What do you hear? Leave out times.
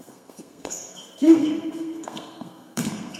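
Futsal balls being struck and thudding on gloves and the floor of a gymnasium, with sneakers squeaking on the court.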